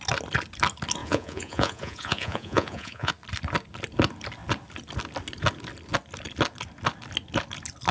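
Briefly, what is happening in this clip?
Close-miked chewing of raw spoon worm, a dense run of quick, crisp, rubbery crunches with wet mouth sounds.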